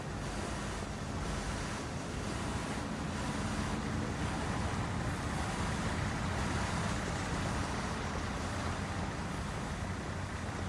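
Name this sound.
truck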